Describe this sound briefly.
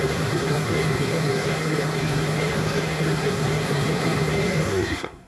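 A few light taps.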